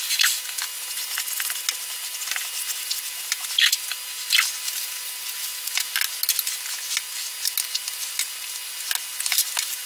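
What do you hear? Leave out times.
Paintbrush bristles scrubbing oil paint across a stretched canvas.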